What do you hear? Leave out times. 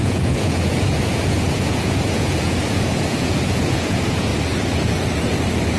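The flooded Danube pouring through the open gates of a river weir: a steady, loud rush of white water that does not change.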